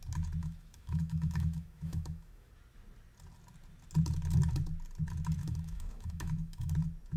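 Typing on a computer keyboard in two quick runs of keystrokes, with a pause of under two seconds about a third of the way in.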